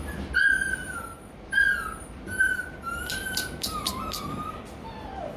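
Rottweiler puppy whining: a string of short, high-pitched whimpers, several sliding down in pitch, with a few sharp clicks in the middle.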